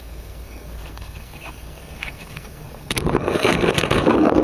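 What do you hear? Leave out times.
Turbulent water sloshing and bubbling, heard muffled through a waterproof camera, full of small clicks and knocks.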